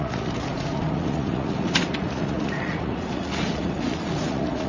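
Plastic packaging wrap rustling and crinkling as a soundbar is handled and slid out of it, with a sharp click about two seconds in.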